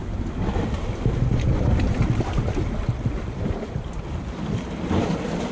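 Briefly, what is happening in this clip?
Small sea waves washing and lapping among shoreline rocks.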